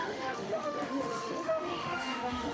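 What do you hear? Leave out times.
Several people talking at once in overlapping chatter, no single voice standing out for long.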